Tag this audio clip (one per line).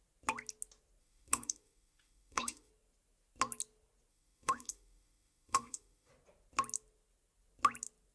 water
tap
drip
sink
liquid
dripping